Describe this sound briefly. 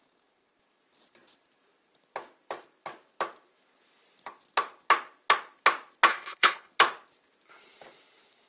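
Hammer driving small nails through the top bar into the side piece of a wooden Langstroth beehive frame. First come a few light setting taps.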